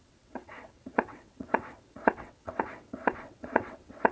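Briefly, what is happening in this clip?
Kitchen knife slicing raw potato on a wooden cutting board: the blade knocks sharply on the board, a couple of single cuts first.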